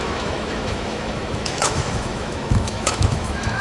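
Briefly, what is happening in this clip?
Badminton rally heard faintly.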